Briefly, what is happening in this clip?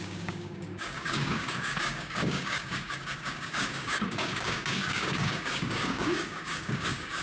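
Carrots being grated by hand on a metal box grater.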